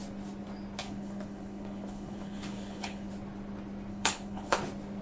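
Light clicks and taps from handling a MacBook's bottom cover and its screws as they are worked into place, with two sharper clicks a little after four seconds in. A steady low hum runs underneath.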